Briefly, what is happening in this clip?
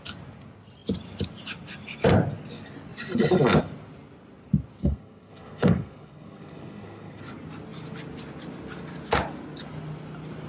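A kitchen knife cutting through a peeled raw taro on a bamboo cutting board, with several sharp knocks of the blade on the board.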